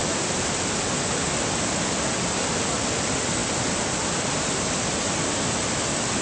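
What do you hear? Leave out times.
Niagara Falls rushing, a loud, steady and unbroken roar of falling water close at hand, with water churning over the rocks below.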